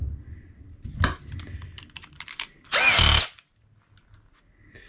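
Light clicks of small metal parts being handled, then about three seconds in a short burst of a cordless drill whirring briefly, the drill that will drive the boot studs in.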